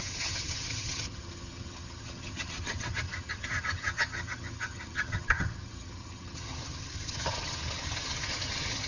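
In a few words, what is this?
frying food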